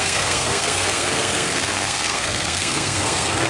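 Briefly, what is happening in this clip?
Several demolition derby cars' engines running and revving together, their pitches wavering up and down over a dense, steady wash of noise.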